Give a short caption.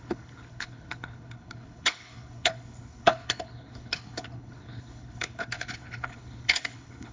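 Irregular small metallic clicks and ticks as a heavy snap ring is worked by hand into its groove above the clutch pack in a Subaru 5EAT automatic transmission case, over a faint steady low hum.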